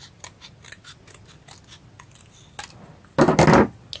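Scissors snipping thick cardstock in a run of small, quick cuts, then one louder, longer rasp of card near the end.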